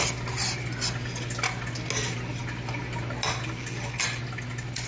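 Scattered sharp clicks and knocks of kitchenware: a plastic salad server tapping and knocking against the salad bowl, about six times, the loudest three in the second half. A low steady hum runs underneath.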